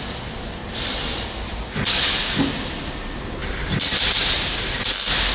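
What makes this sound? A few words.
welder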